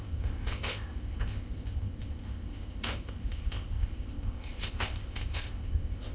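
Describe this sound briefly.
Rattan chair frame creaking and snapping as it is wrenched apart by hand.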